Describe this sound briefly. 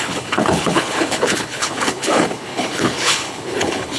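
Rubber dust cover being pushed and worked back onto the rear of a 2004 Honda Pilot's headlight housing over the new bulb.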